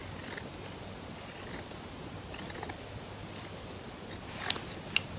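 Scissors cutting cotton fabric, quiet at first, then a few short, sharp snips in the last second and a half.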